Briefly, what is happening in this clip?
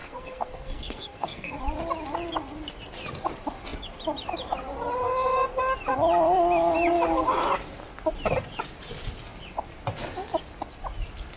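Chickens clucking and calling, many short calls scattered throughout, with a few longer drawn-out calls.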